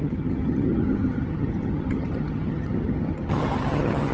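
Steady low rumble of a motor vehicle, with a hum that swells a little around the middle.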